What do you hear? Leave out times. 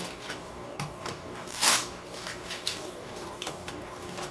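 Scattered knocks, clicks and scrapes of a utility knife and steel ruler being handled on a twin-wall polycarbonate sheet, over a steady low hum.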